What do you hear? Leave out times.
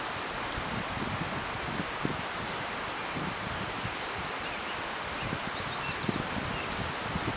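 Steady rushing of wind through the trees.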